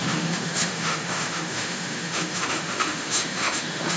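Felt-tip pen writing on paper: faint, short scratchy strokes coming in quick runs as a formula is written out.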